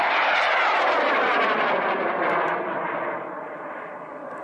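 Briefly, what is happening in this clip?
High-power rocket's N-class solid motor firing at liftoff.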